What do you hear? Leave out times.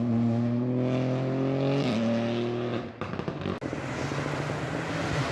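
Rally car engine driven hard on a special stage, revving up through the gears: the pitch climbs, drops at each gear change and climbs again, with several sudden short cut-offs as the throttle is lifted.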